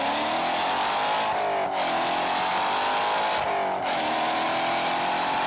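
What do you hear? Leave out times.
C7 Corvette Stingray Z51's 6.2-litre V8 through its stock exhaust under hard acceleration, the note climbing with the revs and dropping sharply at each upshift, in two runs.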